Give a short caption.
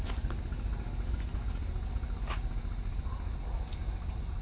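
Steady low rumble of wind buffeting the microphone, with a few sharp clicks and snaps scattered through it.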